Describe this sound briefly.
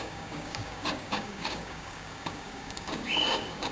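Scattered faint clicks and soft rustling: a computer mouse being clicked and handled at a desk.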